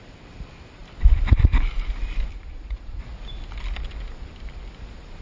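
A sudden heavy thump and low rumble about one and a half seconds in, with two sharp knocks, as the hook is set on a bass from a kayak; it dies away over a couple of seconds, followed by light splashing as the hooked bass jumps and thrashes at the surface.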